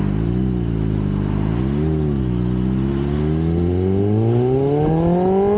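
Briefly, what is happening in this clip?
Sport motorcycle engine under way.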